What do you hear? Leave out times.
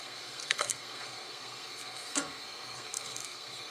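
Hardware and parts being handled on a metal rig frame.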